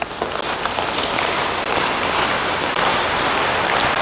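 Hockey skate blades hissing and scraping on the ice, growing louder over the first couple of seconds, with a few sharp clacks of sticks striking the puck.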